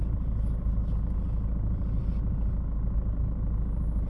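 Ford S-Max 2.2 diesel engine idling steadily, a low even rumble heard from inside the cabin.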